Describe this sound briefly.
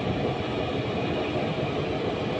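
Steady, loud industrial machinery noise from a packing plant in operation: a continuous mechanical rumble and hum that does not change.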